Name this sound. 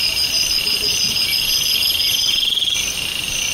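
insects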